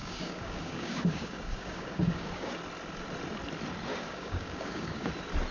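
A few dull knocks and bumps on a boat deck as the fish compartment is opened and reached into, over a quiet background of wind and water; the two clearest knocks come about one and two seconds in.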